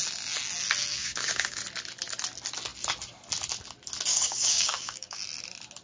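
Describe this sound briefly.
A foil trading-card booster pack being torn open and its wrapper crinkled by hand.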